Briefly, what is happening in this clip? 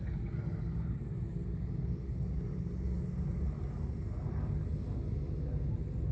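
A car driving, a steady, loud engine and road rumble heavy in the low end.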